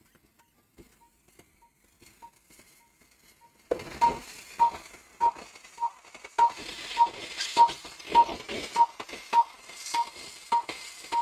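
Patient monitor beeping with the pulse, an even short beep of one pitch a little under twice a second. The beeps are faint at first and louder from about three and a half seconds in, where irregular clicks and clatter join them.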